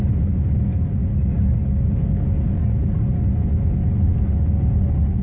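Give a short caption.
A Boeing 787 Dreamliner's turbofan engines spooling up for take-off, heard from inside the cabin.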